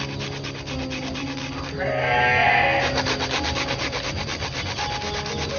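Cassava being grated by hand on a flat metal grater into a bucket: a steady run of fast rasping strokes. About one and a half seconds in, an animal gives one loud bleat lasting about a second.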